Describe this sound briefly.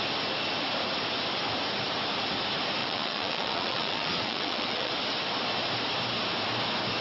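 Steady, even machine din from a chocolate conveying and flow-wrap packaging line running, a hiss-like noise with no distinct strokes or rhythm.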